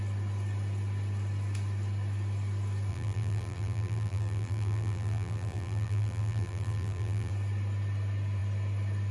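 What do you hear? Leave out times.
Beko washing machine giving a steady, even low hum while its drum stays still, with no changes or breaks.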